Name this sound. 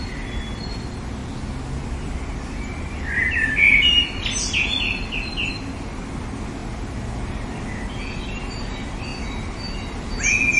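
bird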